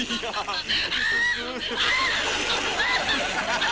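Novelty laugh box playing recorded laughter: a continuous run of short, high-pitched cackling laughs.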